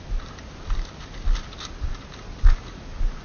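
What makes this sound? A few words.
footsteps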